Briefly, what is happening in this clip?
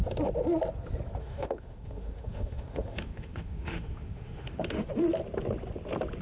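Water slapping and splashing against a plastic fishing kayak's hull, with wind buffeting the microphone and scattered sharp clicks.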